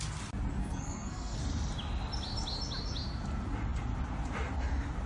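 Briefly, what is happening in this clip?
Small birds chirping, including a quick run of about four short falling chirps, over a steady low rumble.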